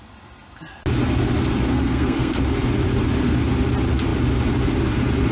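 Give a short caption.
Combine harvester running through standing corn.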